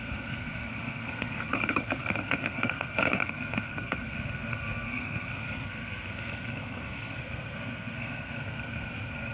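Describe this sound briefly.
Steel front-end puller tools clinking and knocking against their moulded plastic case as one is handled and set back in its slot.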